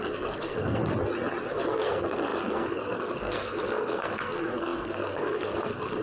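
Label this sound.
simmering food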